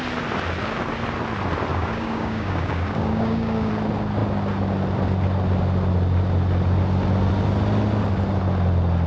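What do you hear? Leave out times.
Aprilia Tuono V4's V4 engine at speed, heard from an onboard camera under heavy wind noise on the microphone.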